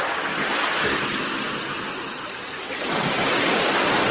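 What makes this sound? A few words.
waves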